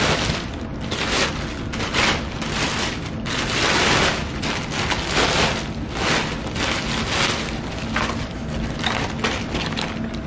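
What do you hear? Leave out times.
Plastic liner bags rustling and crinkling in irregular bursts as they are pulled open and handled.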